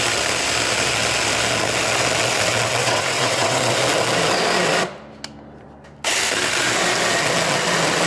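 TomyVic 21-volt cordless mini chainsaw running and cutting into a stack of four 2x4s. The saw cuts out about four and a half seconds in, starts again a second later, and stops again near the end; it is stalling under the load of the thick cut, which the user takes for a binding clutch.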